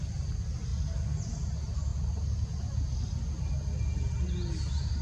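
Steady high insect chorus of crickets or cicadas, with a couple of brief high chirps, over a steady low rumble.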